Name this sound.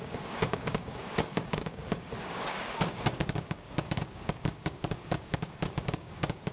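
fireworks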